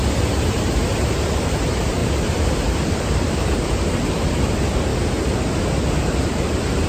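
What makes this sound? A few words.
waterfall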